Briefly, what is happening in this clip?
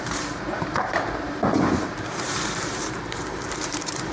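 Trading card boxes, packs and cards being handled: irregular rustling and crinkling of pack wrappers, with light clicks and taps.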